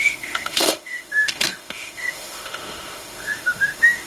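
Two sharp clicks, about a second in and again half a second later, from a 1/64 scale diecast toy car being handled and set down on a plastic display disc. Short, faint whistle-like notes come and go between them.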